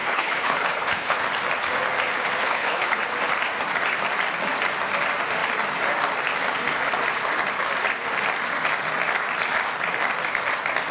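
A large audience of a few hundred clapping steadily, dense and sustained applause.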